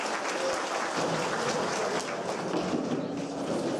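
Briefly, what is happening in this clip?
A roomful of people sitting back down at wooden lecture-hall benches and desks: a dense clatter of shuffling, knocks and creaks.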